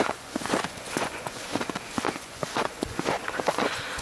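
Footsteps in fresh snow: a quick, uneven series of steps.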